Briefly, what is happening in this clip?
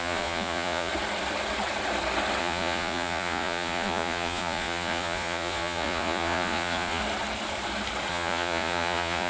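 Water rushing steadily as it swirls and drains down the hole of a whirlpool vortex, with a faint steady hum underneath.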